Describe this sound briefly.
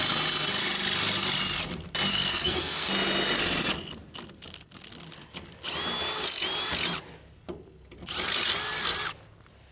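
Cordless drill with a 3/8-inch bit boring through the steel of a shipping container door.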